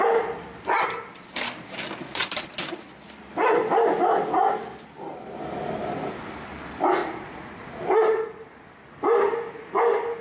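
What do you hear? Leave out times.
Young Çapar Kangal dog barking repeatedly in clusters of deep barks, answering neighbouring dogs.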